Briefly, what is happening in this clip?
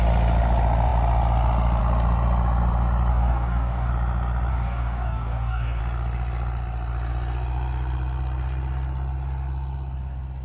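Tucker Sno-Cat's engine running as the tracked snow vehicle drives past through deep snow.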